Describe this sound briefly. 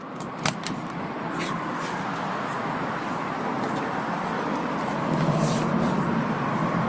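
A steady mechanical noise with occasional knocks.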